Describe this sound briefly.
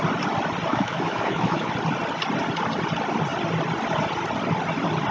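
Steady background hiss of room or microphone noise, with a few faint clicks.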